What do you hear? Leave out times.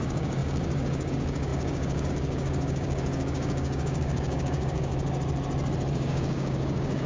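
Light helicopter in flight, heard from inside the cabin.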